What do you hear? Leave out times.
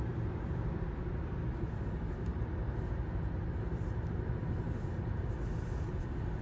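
Steady road noise inside a car cruising on a motorway: a constant low rumble of tyres and engine, heard through the cabin.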